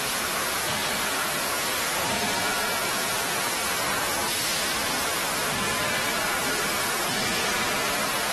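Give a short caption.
Loud, steady hiss-like din of a forging shop floor with drop hammers and presses running, with a few faint machine whines and no distinct hammer blows standing out.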